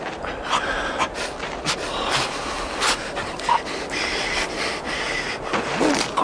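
Irregular, heavy breathing and gasps from a man stabbed in the throat, choking as he dies.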